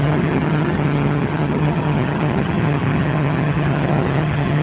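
Steady city street traffic: motorbikes and cars running past in a continuous wash of engine and road noise.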